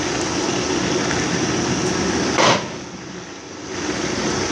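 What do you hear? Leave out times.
Chicken pieces sizzling in hot oil in a nonstick frying pan. Over the first two-thirds, a series of sharp clicks comes from metal tongs knocking against the pan and each other as the pieces are turned.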